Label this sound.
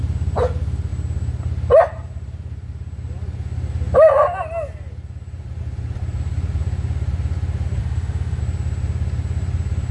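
car engine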